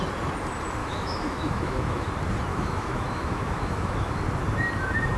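Birds chirping faintly a few times over a steady low rumble of open-air background noise.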